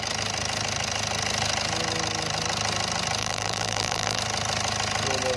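Volkswagen Vento's 1.6 TDI four-cylinder common-rail diesel idling steadily soon after a cold start. It is running smoothly, which the mechanic takes as a sign that the earlier injector shut-off fault is cured.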